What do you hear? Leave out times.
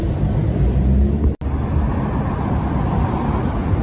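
Outdoor city street ambience with traffic.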